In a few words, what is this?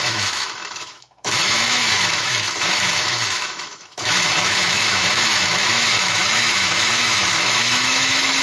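blender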